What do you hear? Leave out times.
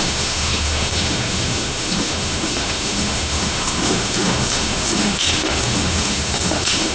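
Wire whisk stirring a thick semolina-and-yogurt batter in a stainless steel bowl, a steady wet swishing.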